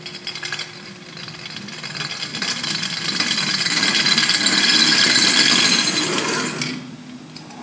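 Small tin spinning top slowing and wobbling, its tilted metal rim rattling and scraping against the tabletop. The rattle grows steadily louder for several seconds and stops fairly suddenly about six and a half seconds in, with one light knock a second later.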